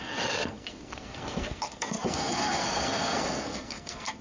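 A short hiss near the start and a longer, steady hiss from about halfway to near the end, with a few light clicks in between.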